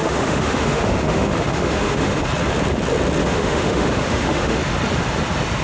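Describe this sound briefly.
Motor scooter engine idling while stopped in city traffic.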